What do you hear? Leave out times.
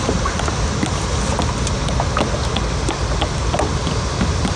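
AW68 hydraulic oil pouring in a thin stream from a 5-gallon bucket's spout into a funnel, with scattered small clicks and ticks over a steady low rumble.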